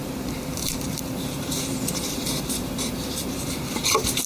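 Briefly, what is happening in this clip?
Metallic shielding tape crinkling and rustling as fingertips press and smooth it down onto the back of a tablet LCD panel, in irregular short crackles.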